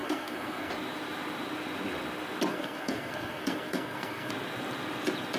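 About nine sharp taps and clicks at irregular intervals, bunched in the second half, over a steady faint hum.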